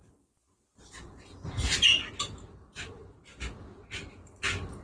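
Short metallic clicks, scrapes and rattles of a hand fitting serrated flange nuts onto the studs of a motorcycle transmission housing, starting after about a second of quiet and loudest about one and a half seconds in.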